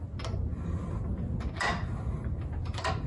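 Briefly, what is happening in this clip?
A hand tap turned through a tapping guide, cutting 7/16 fine threads into a drilled cast Suzuki Samurai hub.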